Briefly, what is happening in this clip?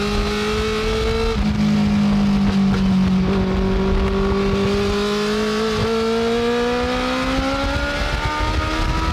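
Legends race car's motorcycle-derived engine heard from inside the cockpit at full throttle, its pitch climbing and dropping sharply at three quick upshifts.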